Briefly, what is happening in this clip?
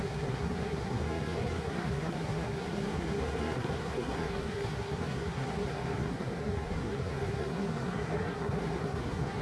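Several bumper boats' small motors running together in a steady drone, with propeller-churned water.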